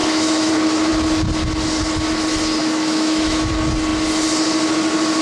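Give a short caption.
Twin jet engines of a Boeing 787 at takeoff power as the airliner rolls down the runway and lifts off.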